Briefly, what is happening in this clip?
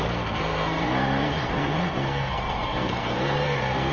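Husqvarna TE 300i two-stroke dirt bike engine, heard close up from the front fender, revving up and down continuously as the rider works the throttle on and off along the trail.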